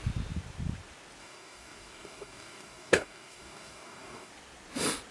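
Low bumps of handling on a handheld camera's microphone about half a second in, a single sharp click in the middle, and a short sniff near the end.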